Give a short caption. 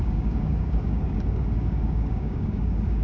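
Boeing 737 cabin noise during the landing: a steady low rumble.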